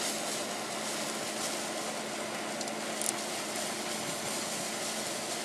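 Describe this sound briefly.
John Deere 1050J crawler dozer running steadily as it works a wood chip pile.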